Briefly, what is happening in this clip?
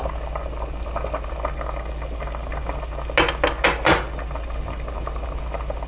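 A wooden spoon stirring a pot of chunky lamb-and-chickpea stew as it simmers, with wet sloshing and small ticks.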